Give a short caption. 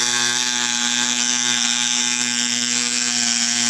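A PAW 80 BR C ball-raced, Schnuerle-ported 0.8cc model diesel engine running steadily on a test stand and turning a propeller: an even, unchanging buzz.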